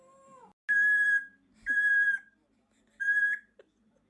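African grey parrot whistling: three loud whistles on one steady high pitch, each about half a second long, the last a little shorter. A faint short call comes just before them.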